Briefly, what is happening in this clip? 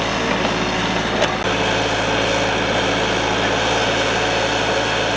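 Kubota mini excavator's diesel engine running steadily at working speed, with a few short knocks from the machine at work.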